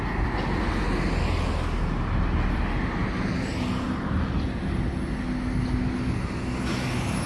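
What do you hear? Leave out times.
Road traffic on a wide multi-lane road: engines and tyre noise of passing cars and trucks, swelling and fading as vehicles go by.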